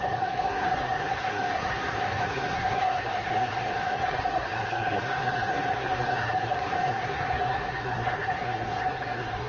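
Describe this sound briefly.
Vintage SBB electric locomotive moving slowly: a steady high-pitched electric whine over a lower hum, fading gradually.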